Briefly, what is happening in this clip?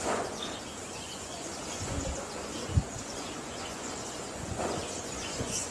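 Outdoor ambience: a steady rushing noise with faint bird chirps and a few soft low bumps.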